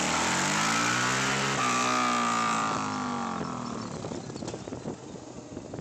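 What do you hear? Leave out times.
Yamaha Raptor 350 quad's single-cylinder four-stroke engine being ridden, revved in short repeated bursts.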